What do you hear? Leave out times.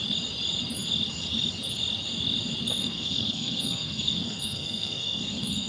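Night chorus of crickets and other insects.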